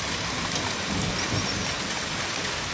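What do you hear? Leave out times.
Steady rain hissing, with low rolls of thunder.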